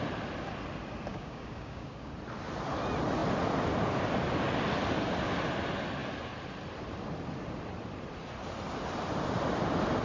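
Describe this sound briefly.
Sea waves breaking and washing up a sandy beach.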